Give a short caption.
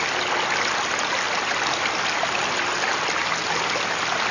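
Babbling stream water, running and splashing steadily.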